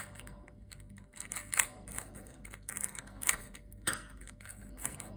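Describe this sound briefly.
Plastic twisty puzzle made of coloured balls being turned by hand: irregular runs of small plastic clicks and rattles as its layers are twisted.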